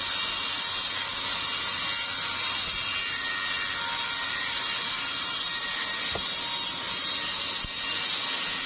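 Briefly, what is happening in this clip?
Sawmill saw running and cutting through a small-leaf acacia log: a loud, steady sawing noise with a faint whine.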